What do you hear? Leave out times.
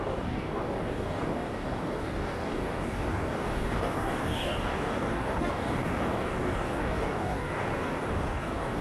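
Steady din of city road traffic.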